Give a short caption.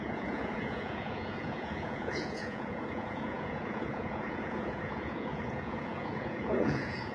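Steady drone of an idling heavy diesel truck engine, broken by a few short hisses.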